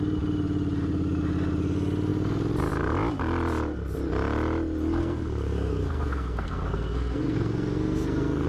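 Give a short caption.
Motorcycle engine idling steadily.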